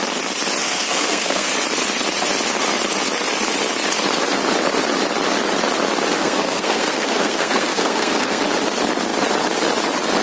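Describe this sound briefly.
Heavy rain pouring down steadily: a dense patter of drops striking and splashing into standing water on a flooded paved lane.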